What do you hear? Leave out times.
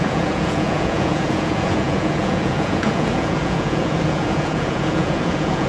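A fan running with a steady hum, with a few light clicks of a spatula against the pan.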